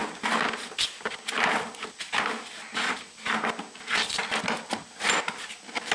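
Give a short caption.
Irregular clicks and knocks from a sewer-inspection camera's push cable being pulled back and handled at its reel.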